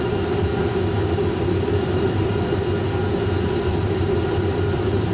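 Airbus A320 full flight simulator's cockpit sound on approach: the simulated engine and airflow noise runs as a steady, even drone.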